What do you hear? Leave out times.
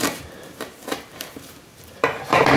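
A knife cutting into a fresh daffodil bulb on a countertop, the layers crackling with a string of small sharp cracks.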